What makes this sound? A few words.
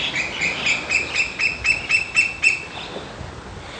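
bird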